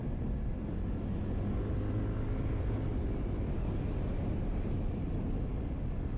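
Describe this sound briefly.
Loud steady wind rush on the microphone with engine and road noise from a Yamaha scooter riding at speed.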